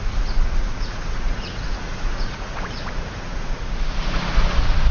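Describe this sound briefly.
Wind rumbling on the microphone.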